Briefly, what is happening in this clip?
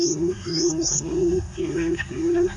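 Barred buttonquail's lure call.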